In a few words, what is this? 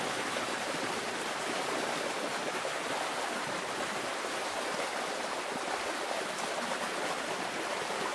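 rushing water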